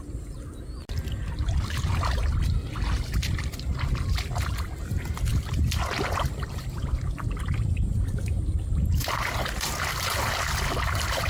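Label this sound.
water splashing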